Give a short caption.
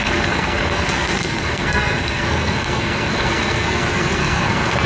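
Potato vadas and green chillies deep-frying in a large kadhai of hot oil: a steady sizzle and bubbling.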